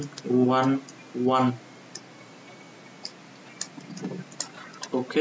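Three short spoken words in the first half, then faint scattered clicks of a stylus tapping on a pen tablet during handwriting.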